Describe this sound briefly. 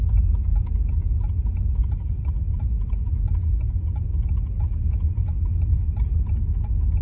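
Rapid, evenly spaced hoofbeats of a gaited horse racking along the road, over the steady low rumble of the following car's engine and tyres.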